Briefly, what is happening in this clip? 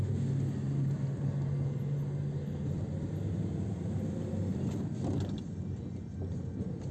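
Moving route minibus (marshrutka) heard from inside the cabin.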